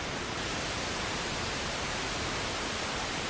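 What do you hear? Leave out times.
Loud, steady static hiss from a VCR playing back a blank VHS tape, with no tone or rhythm in it.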